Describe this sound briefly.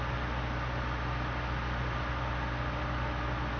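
Engines of a Putzmeister trailer concrete pump and the concrete mixer truck feeding its hopper, running steadily.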